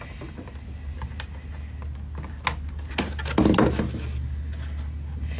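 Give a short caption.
Scattered clicks, taps and knocks of pliers working plastic retaining clips on a plastic rear package tray panel.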